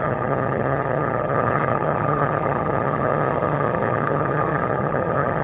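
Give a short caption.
BMW F 900 R's parallel-twin engine running steadily at low revs as the motorcycle pulls away and rolls slowly.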